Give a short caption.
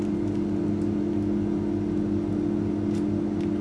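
Crisp, flaky baked boyoz pastry being pulled apart by hand, its thin layers giving faint crackles.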